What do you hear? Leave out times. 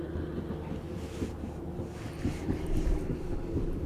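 A boat motor running steadily with a low hum, with wind on the microphone and a few light clicks.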